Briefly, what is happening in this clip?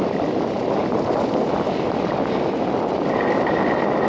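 Wind rushing over the microphone of a camera riding on a bicycle, with tyre noise from the dirt road, growing a little louder.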